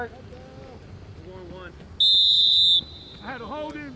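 Referee's whistle blown once, a single loud, shrill blast of just under a second about two seconds in, followed by a faint trailing tone; the whistle that blows a play dead in flag football. Players' shouts can be heard around it.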